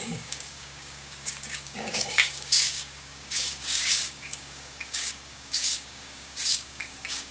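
Plastic ketchup packet and fingertips rubbing and dragging across paper as ketchup is squeezed out and smeared into lines: soft, irregular scratchy rustles.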